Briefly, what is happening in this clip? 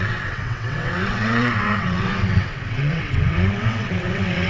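Polaris PRO RMK 800 snowmobile's two-stroke engine revving up and down over and over under changing throttle.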